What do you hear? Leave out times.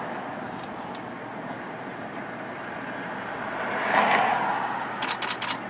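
Street traffic: cars pass by.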